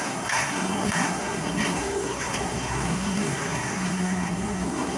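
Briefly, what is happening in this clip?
Apartment-building door intercom buzzing as its call button is pressed.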